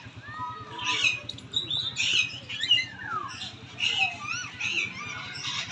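Many caged birds squawking and chirping at once: short, overlapping calls, some sliding up or down in pitch.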